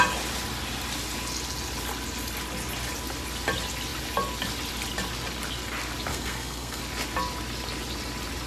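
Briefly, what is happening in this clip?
Pork and chicken pieces sizzling in a pot in soy sauce.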